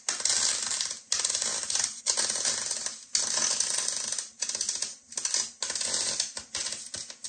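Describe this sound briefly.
MIG welding of 16-gauge aluminum sheet with a spool gun: the arc makes a crackling hiss in short runs, stopping and restarting many times.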